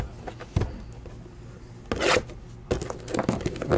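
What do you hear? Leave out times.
Cardboard trading-card hobby box and its wrapped packs being handled.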